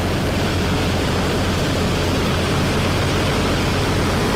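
Hovercraft's liquid-cooled engine running at a steady idle, loud and low.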